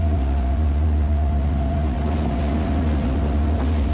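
Sportfishing boat's engines running steadily underway, a deep unbroken drone with water rushing past the hull and a thin steady whine above it.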